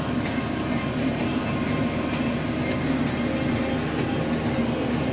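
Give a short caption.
John Deere 6330 Premium tractor running under load while driving a John Deere 338 small square baler through its PTO shaft: a steady engine hum mixed with the baler's mechanical clatter.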